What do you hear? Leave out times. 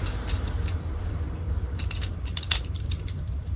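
Small irregular plastic clicks and snaps of a Transformers ambulance robot toy's joints and panels being folded and pushed into place by hand.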